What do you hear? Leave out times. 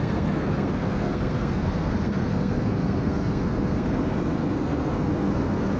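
Flexwing weight-shift microlight's engine and propeller running steadily at constant power, with a constant rushing noise over it.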